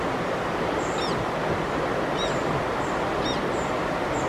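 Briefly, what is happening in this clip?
Outdoor ambience.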